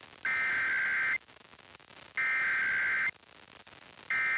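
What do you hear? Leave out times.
Emergency Alert System test over FM radio.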